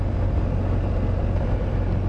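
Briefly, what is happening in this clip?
Beechcraft Bonanza's single piston engine and propeller running at low taxi power, heard from inside the cockpit as a steady low drone.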